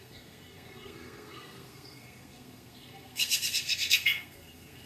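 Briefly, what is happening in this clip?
Birds chirping.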